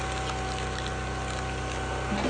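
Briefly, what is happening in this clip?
Homemade hydraulic log splitter's engine running steadily.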